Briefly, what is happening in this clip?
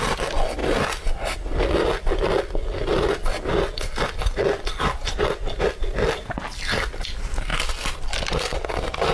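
Ice eating: teeth biting into and crunching a frozen block of sweet ice coated in green powder, a dense run of sharp cracks and crunchy chewing throughout.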